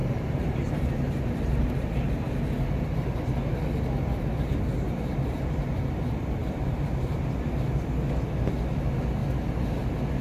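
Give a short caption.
Airliner cabin noise in flight: a steady low rumble of jet engines and rushing air.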